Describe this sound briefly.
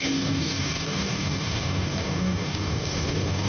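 A tempering of spices, garlic and green chillies sizzling in hot oil in a stainless steel kadhai while a steel spatula stirs and scrapes the pan.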